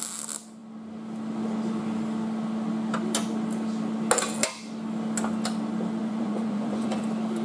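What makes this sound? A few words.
welder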